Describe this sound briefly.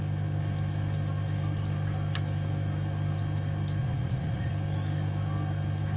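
Aquarium pump humming steadily, with scattered small ticks and pops of water dripping and bubbling in the tank.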